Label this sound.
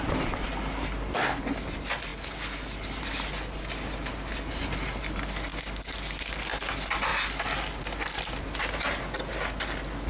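plastic wrapping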